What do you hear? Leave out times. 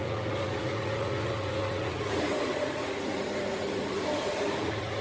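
Steady motor hum of shop machinery.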